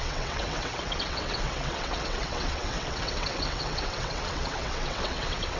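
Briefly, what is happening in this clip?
Waterfall pouring into a pool: a steady, even rush of falling water.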